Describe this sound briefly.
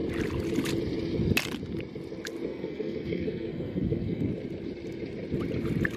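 Snail shells clicking and clacking against one another as handfuls of large freshwater snails are lifted and dropped back into a wicker basket, over water sloshing and a steady low hum.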